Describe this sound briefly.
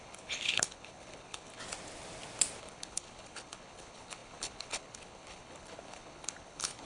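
Folded origami paper being worked by hand: faint, scattered crinkles and small crisp paper clicks as a last folded unit is pushed into a ring of paper units and pressed into place.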